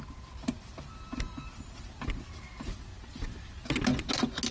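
Hand-handling noises from wiring work: scattered small clicks and light knocks over a low steady rumble, with a burst of louder clicking and rustling about three and a half seconds in.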